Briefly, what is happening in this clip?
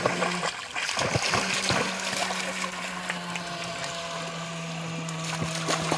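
Radio-controlled speedboat's electric motor whining steadily across the water.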